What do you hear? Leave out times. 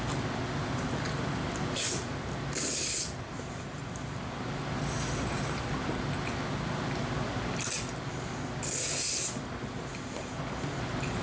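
Bibim-guksu noodles slurped up from a bowl.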